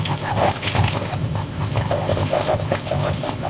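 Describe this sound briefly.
Young guinea pigs squeaking in many short, quick chirps, with the rustle of them scurrying over wood-shaving bedding.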